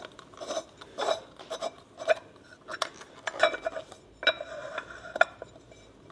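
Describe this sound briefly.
Hand tools being worked on the car.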